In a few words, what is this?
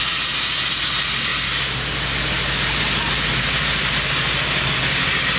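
steam locomotive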